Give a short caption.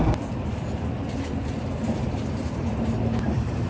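Intercity coach bus heard from inside the cabin while driving: a steady low engine drone and road rumble.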